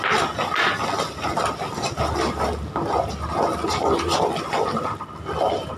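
Wooden spatula stirring bubbling jaggery syrup in an aluminium kadai, scraping and knocking against the pan in a run of strokes about three a second, with two sharp knocks in the first second. The syrup is being cooked down for sesame balls and is not yet at the firm stage.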